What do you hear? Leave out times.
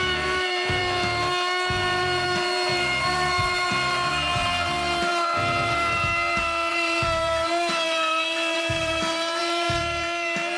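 Small handheld power-tool motor, likely a cordless trim router, running with a steady high whine. Its pitch sags slowly.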